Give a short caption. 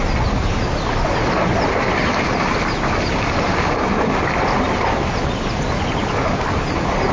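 Outdoor bush ambience of many small birds chirping and twittering at a distance, over a steady faint hiss.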